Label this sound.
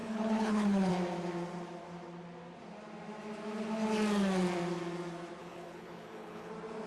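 race car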